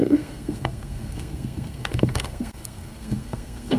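Light, scattered clicks and taps of plastic Littlest Pet Shop toy figures being handled and set down on a felt base by hand, with a soft rustle at the start.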